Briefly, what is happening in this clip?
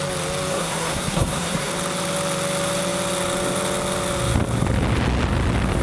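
Student-built quadcopter's electric motors and propellers whirring close to the microphone, with pitched tones that waver and shift as the motor speeds change. At times this is masked by wind buffeting the microphone.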